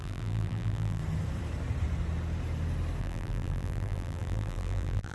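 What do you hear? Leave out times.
A vehicle's engine running.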